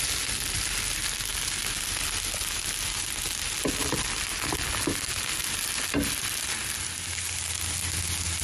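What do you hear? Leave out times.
Fried rice with sausage and snow peas sizzling in a skillet as a wooden spatula stirs and turns it, with a few sharp knocks of the spatula against the pan.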